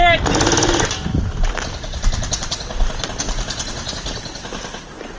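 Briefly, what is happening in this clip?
M249 gel blaster firing on full auto.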